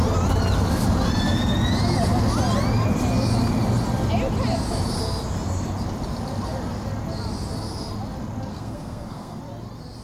Roswell Rd, Marietta, GA, USA - East Cobb Park - Field
The edge of a park's playing field. There were some older children kicking around a soccer ball, and you can hear kids on the playground swing set to the left. A child can be heard playing the piano under the gazebo behind the recorder. It was a cool, sunny autumn day, and people were out walking and enjoying the weather.
Recorded with the unidirectional mics of the Tascam Dr-100mkiii.